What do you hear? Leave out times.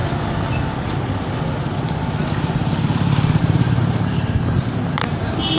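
Motorcycle engine running steadily while it is ridden through town traffic, over a wash of street noise.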